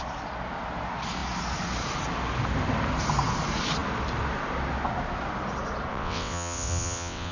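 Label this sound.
spray paint can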